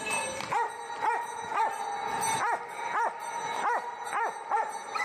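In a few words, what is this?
dog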